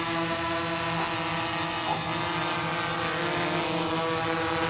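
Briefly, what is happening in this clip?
Gaui 330X electric quadcopter in flight, its motors and propellers giving a steady, many-toned whine.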